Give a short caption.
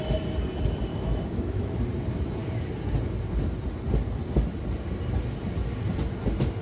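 Three-car-set South Western Railway Class 455/456 electric multiple unit pulling out of the platform and gathering speed: a steady low rumble, its wheels clicking over the rail joints, with some wheel squeal.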